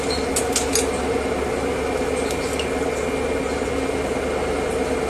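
Pot of water at a rolling boil with noodles cooking in it: a steady bubbling hiss over a low steady hum, with a few light clicks from about half a second to a second in.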